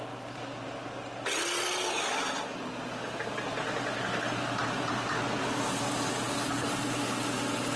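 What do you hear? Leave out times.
Food processor motor running loudly in several long runs, with a steady hum beneath. It cuts out briefly a few times and starts up again.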